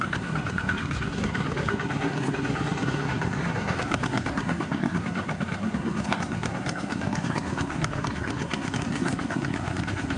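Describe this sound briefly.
Single-cylinder diesel engines of several two-wheel walking tractors running steadily with a fast, even chugging beat while pulling loaded trailers.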